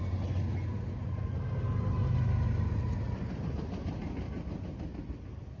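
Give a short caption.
Norfolk Southern freight train passing close.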